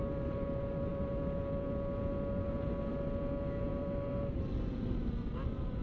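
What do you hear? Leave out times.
Kawasaki Ninja ZX-25R's inline-four with a loud aftermarket exhaust held at high revs in sixth gear near top speed, under heavy wind rush.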